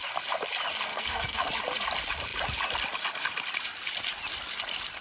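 Shallow water trickling and splashing, a steady hiss dotted with many small splashes.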